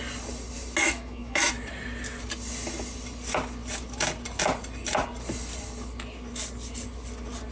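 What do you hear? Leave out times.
A chef's knife chopping garlic cloves on a wooden cutting board, making sharp knocks of the blade on the board.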